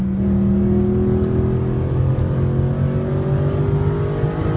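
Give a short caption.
Mercedes SLS AMG's 6.2-litre V8 through an Akrapovič exhaust, heard from inside the cabin at track speed. The engine note climbs under acceleration and drops away for corners several times over.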